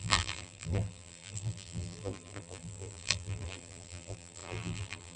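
Floured fish fillets laid one by one into a pan of onions frying in butter, with a faint sizzle under scattered knocks and clicks of handling.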